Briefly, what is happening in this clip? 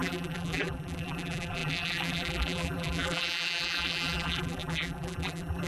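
Close-miked chewing of a deep-fried vegetable samosa: scattered crisp crackles and wet mouth sounds.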